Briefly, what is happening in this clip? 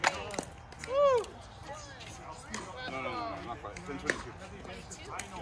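Pickleball paddles striking the hard plastic ball.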